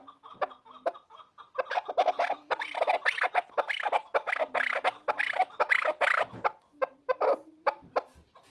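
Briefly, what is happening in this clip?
Chukar partridge calling in rapid runs of short, repeated chuck notes.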